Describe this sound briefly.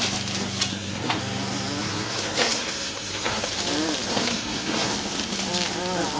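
Two-week-old Great Dane puppies whimpering and squealing in short rising-and-falling cries, with rustling as they squirm on the blanket.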